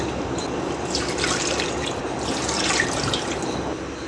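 Water poured from a glass into a large cooking pot of raw beef, with faint splashing and dripping.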